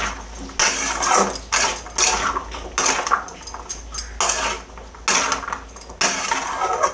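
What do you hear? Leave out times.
Dishes and metal utensils clinking and clattering at a kitchen sink as they are washed and put down, in many quick, irregular knocks.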